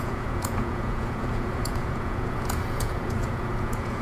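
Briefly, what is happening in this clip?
Scattered clicks of a computer mouse and keyboard at irregular intervals, some in quick pairs like double-clicks, over a steady low background hum.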